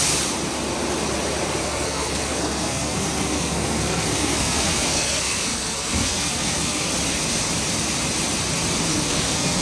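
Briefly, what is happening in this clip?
2006 Istobal M9+ gantry car wash in its main wash cycle.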